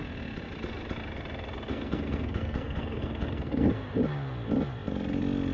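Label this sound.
motorcycle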